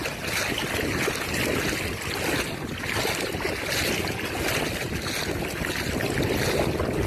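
Shallow sea water swishing and splashing around the legs of someone wading, with wind buffeting the microphone. The water noise swells and eases about once a second.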